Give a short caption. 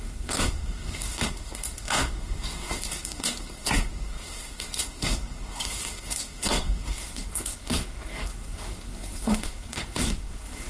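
Hands squeezing and pressing a soft slime made from PVA craft glue and foaming hand soap, giving irregular sharp squishy pops and clicks.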